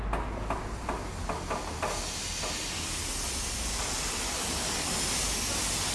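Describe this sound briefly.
Small narrow-gauge steam locomotive coming slowly up close, with a run of irregular knocks and clanks.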